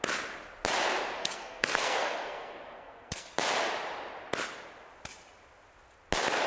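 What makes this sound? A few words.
firework battery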